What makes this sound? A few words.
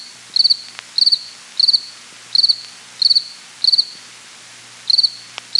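cricket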